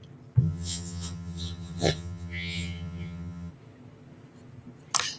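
A quiet room with a few faint, short noises: a soft low thump about half a second in, then a small click, a faint hiss and another short noise near the end.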